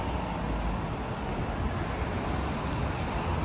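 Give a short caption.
Street traffic noise from passing cars.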